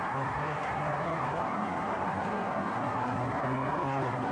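Steady engine hum over a rushing noise. Its low pitch drifts slowly upward and breaks off near the end.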